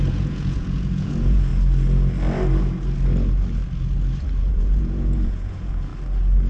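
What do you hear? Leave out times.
Chairlift ride.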